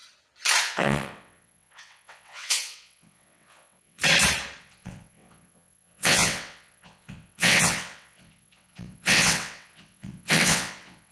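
Pneumatic nail gun driving nails into a wooden cabinet box: about nine sharp shots, spaced unevenly one to two seconds apart.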